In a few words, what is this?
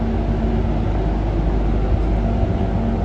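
machine hum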